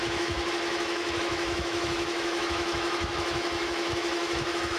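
Metal lathe running, its spindle turning round bar stock, with a steady whine of one pitch over a mechanical hum and hiss.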